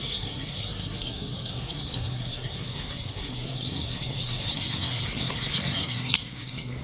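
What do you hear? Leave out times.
Water from a small circulation pump's tube splashing and trickling into a glass bowl over a steady low pump hum.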